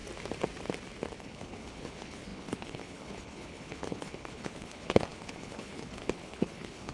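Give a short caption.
Steady rain falling on a surface.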